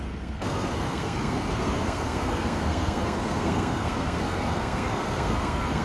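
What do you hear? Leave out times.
Steady rushing of a river flowing under a bridge.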